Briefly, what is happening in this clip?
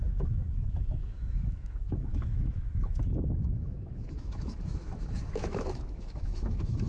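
Wind buffeting the microphone with a steady low rumble, over scattered knocks and handling noise in a small aluminium boat.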